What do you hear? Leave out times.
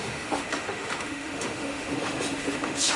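Scattered light clicks and rustles.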